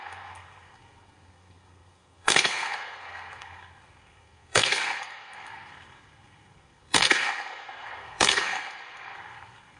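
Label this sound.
rifle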